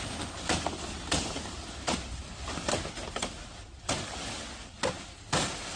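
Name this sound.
knocks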